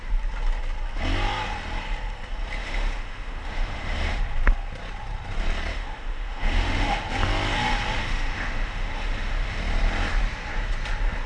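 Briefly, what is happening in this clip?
Dirt bike engine running under load as it is ridden, its revs rising and falling again and again as the rider opens and closes the throttle.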